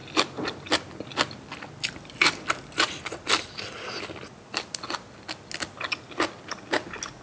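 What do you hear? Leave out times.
A person chewing and biting food close to the microphone.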